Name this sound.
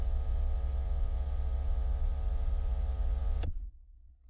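electrical hum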